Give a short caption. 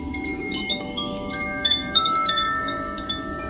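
Hand-held cylindrical wind chimes being swung and shaken, tinkling on and on.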